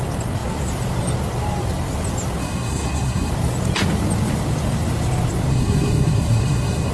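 Steady low rumble of outdoor background noise, with a single sharp click about four seconds in.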